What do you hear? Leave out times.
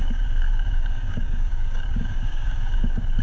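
Royal Enfield Himalayan motorcycle with its single-cylinder engine riding slowly over a rough dirt track: a loud, steady low rumble, with short knocks scattered through it as it goes over the bumps.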